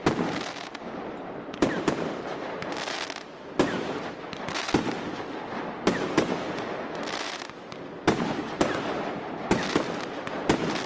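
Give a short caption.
Professional fireworks display.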